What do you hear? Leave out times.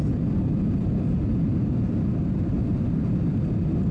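Jet airliner's engines at takeoff power, heard inside the cabin over the wing: a loud, steady noise of engines and rushing air through liftoff and the initial climb.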